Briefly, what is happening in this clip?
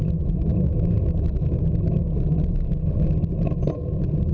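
Steady low rumble of wind on the microphone of a camera mounted on a moving bicycle.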